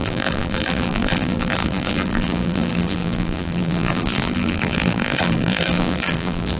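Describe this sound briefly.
Sharp chisel pushed by hand in small shearing cuts across the curved edge of a wooden board, paring off thin shavings to round the edge over: a faint, irregular run of short slicing scrapes and ticks.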